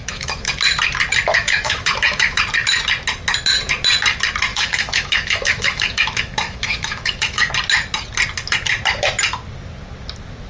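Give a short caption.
A fork whisking beaten eggs, corn oil and yellow food colouring in a ceramic bowl.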